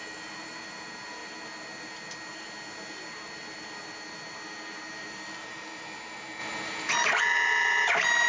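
A hobby CNC machine's stepper motors hum faintly while it stands still. About six and a half seconds in they break into a loud whine of several steady tones as the axis drives the rotary-tool bit down, in two moves with a short change of pitch between them.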